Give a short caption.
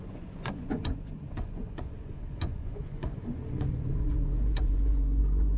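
Jeep Wrangler engine running while it drives slowly over a muddy, rutted trail, its pitch rising and falling with the throttle, with scattered sharp clicks and knocks throughout.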